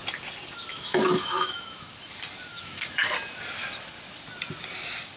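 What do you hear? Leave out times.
Metal spoons clinking against aluminium bowls and a ladle scraping in a wok as noodles are eaten and served: scattered light clinks.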